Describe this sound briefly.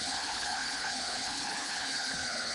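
FPV racing drone's brushless motors and propellers whining, heard on board. The pitch rises and dips with the throttle.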